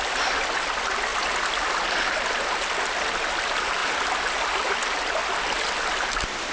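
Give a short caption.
Shallow stream water running steadily.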